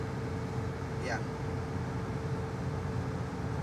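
Steady engine and road noise inside a moving car's cabin, with a faint steady hum that stops about halfway through.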